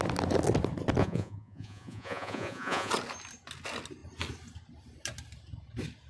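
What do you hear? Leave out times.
Handling noise: scattered clicks and knocks with rustling and scraping, from hands and tools working beneath a car.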